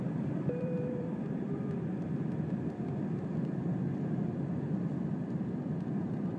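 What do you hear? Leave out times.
Airbus A320 cabin noise during the initial climb after takeoff: the jet engines at takeoff power and the airflow heard from inside the cabin as a steady low rush.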